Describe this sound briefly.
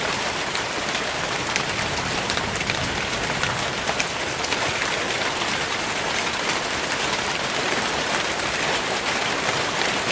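Rain falling steadily: an even hiss with scattered ticks of individual drops.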